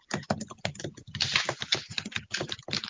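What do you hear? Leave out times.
Typing on a laptop keyboard: a quick, irregular run of faint key clicks.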